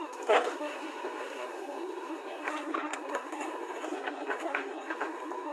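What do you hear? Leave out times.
JCB 3DX backhoe loader at work digging earth: its diesel engine runs steadily under hydraulic load, with a few sharp knocks from the digging. The sound is thin, with no deep bass.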